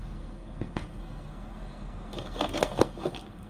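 Hands handling and putting down items in a drawer of art supplies: a single click about a second in, then a short run of clicks and rustles of packaging and small cases near the end.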